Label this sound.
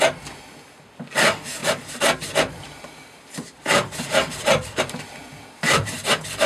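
knife cutting rope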